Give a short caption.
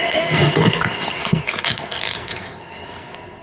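Glossy magazine pages rustling and scraping as the magazine is held and moved, with scattered sharp clicks and knocks of handling.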